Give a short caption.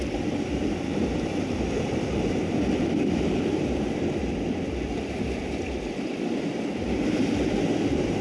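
Sea surf washing and breaking against a rocky shoreline, a continuous rush that swells in surges, with wind buffeting the microphone.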